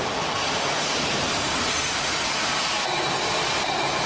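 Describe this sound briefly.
LZ-1500L open dual-shaft mixer running under test, its anchor agitator and high-speed disperser motors making a steady, loud mechanical rumble and whir.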